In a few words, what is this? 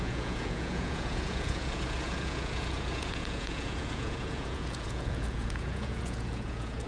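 traffic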